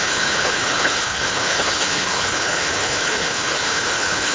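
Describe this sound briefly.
Dyson Supersonic hair dryer blowing steadily on medium heat and full airflow: a smooth, even rush of air with a faint steady tone in it.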